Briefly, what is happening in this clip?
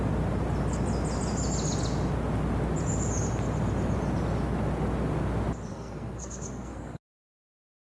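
Birds calling on a hillside.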